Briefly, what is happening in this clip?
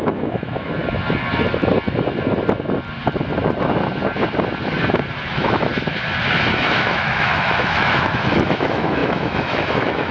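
Airbus A340-300's four CFM56 turbofan engines at takeoff thrust during the takeoff roll.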